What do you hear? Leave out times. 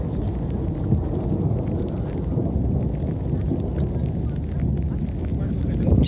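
Wind buffeting the microphone as a steady low rumble, with a faint high chirp repeating at a steady pace.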